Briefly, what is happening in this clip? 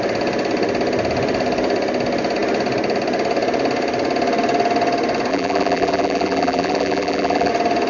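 Steady mechanical whirring and clatter, typical of an 8mm cine projector running while the film is played.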